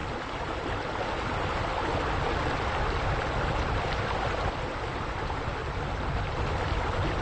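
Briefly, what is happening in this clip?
Steady sound of running, splashing water from pool fountains and spillways.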